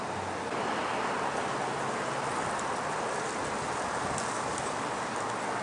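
Steady wind rushing over the microphone, a little stronger from about a second in.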